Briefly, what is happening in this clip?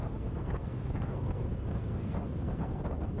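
Steady wind noise buffeting an action camera's microphone on a motorcycle riding at highway speed, a loud, even rumble with no breaks.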